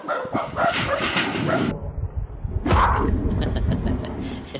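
A dog barking, then a loud thud about three seconds in as a big cardboard box is slammed down over the sleeping dog, followed by quick scrabbling and scuffing on sandy ground as the dog bolts.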